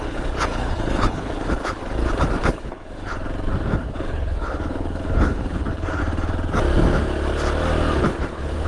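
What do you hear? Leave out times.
Motorcycle engine running as the bike rides a rough, rocky off-road trail.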